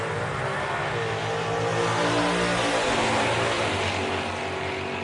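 Drag-racing cars' engines at full throttle, running loud and steady as they make a pass down the strip.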